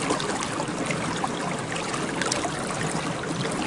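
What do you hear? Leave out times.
Running water of a small stream, trickling and gurgling steadily, with many tiny splashes.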